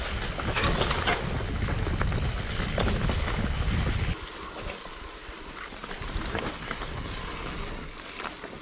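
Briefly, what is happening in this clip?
Mountain bike riding over rough trail.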